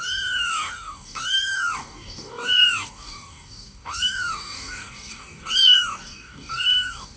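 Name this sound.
kitten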